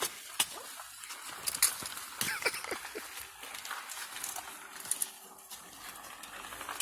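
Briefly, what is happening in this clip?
Luggage being unloaded from an SUV's rear cargo area: bags rustling, and repeated sharp knocks and clicks as items and suitcases are moved.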